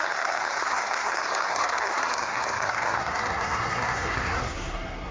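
Audience applauding loudly. It breaks out suddenly at the start and dies away near the end.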